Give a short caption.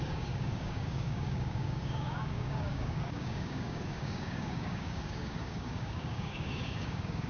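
Steady city street traffic: a continuous low rumble of cars and motorcycles passing on the road, with faint scattered voices of passers-by.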